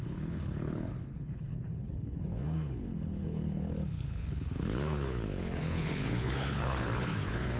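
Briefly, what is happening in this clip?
Several off-road dirt bike engines revving hard, rising and falling in pitch over and over as the bikes are ridden through deep mud.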